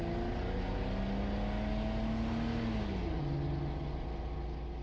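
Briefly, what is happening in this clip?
Off-road 4x4's engine pulling the vehicle along, heard from inside the cab with road and wind noise. The engine note climbs.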